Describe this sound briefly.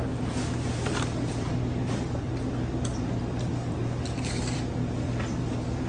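Someone eating battered fried fish up close: scattered faint crunches, chews and small clicks of handling food, over a steady low mechanical hum.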